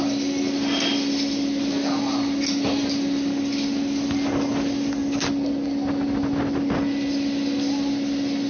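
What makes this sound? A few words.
wire stripping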